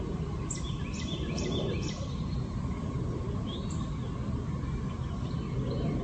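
Outdoor background of a steady low rumble, with a bird calling over it: a quick run of four or five high chirps about half a second in, and a few more scattered calls later.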